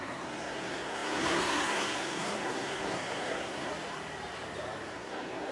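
A motorbike passing close by on the street, its engine and tyre noise swelling to a peak about one and a half seconds in and then fading, over background street chatter.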